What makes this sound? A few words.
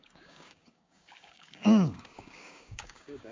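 water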